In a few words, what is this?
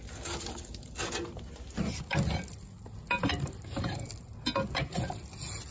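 power tool, water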